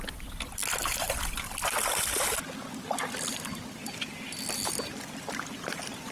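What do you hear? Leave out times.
A spinning reel cranked in short bursts while a hooked fish is played in from the shore, with water lapping at the rocks.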